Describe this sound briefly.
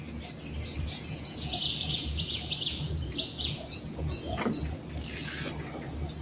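Small birds chirping in the riverside trees.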